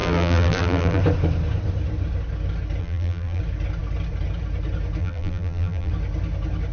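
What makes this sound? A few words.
truck engine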